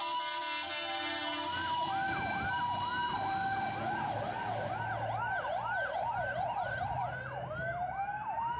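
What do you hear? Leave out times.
Sirens of several fire engines wailing and yelping over one another, running on an emergency call.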